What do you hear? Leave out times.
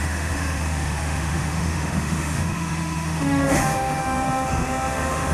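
Diesel engine of a Liebherr 734 crawler dozer running under load while it struggles through deep bog mud.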